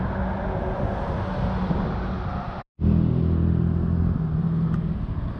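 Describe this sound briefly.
City street traffic: motor vehicles running close by.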